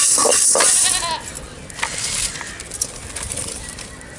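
Metal ladle scraping and stirring coriander seeds dry-roasting in an aluminium kadai over a wood fire, stopping about one and a half seconds in. A brief wavering cry sounds near one second, and the rest is quiet with a few faint clicks.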